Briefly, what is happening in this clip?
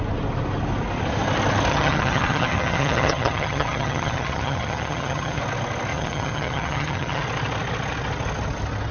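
Diesel engine of a 2018 Kenworth T680 semi-truck idling steadily.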